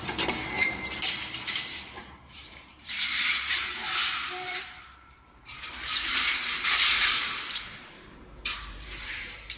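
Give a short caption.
Coils of narrow slit metal strip clinking and scraping against the slitting machine's metal rewind shaft and separator discs as they are handled by hand.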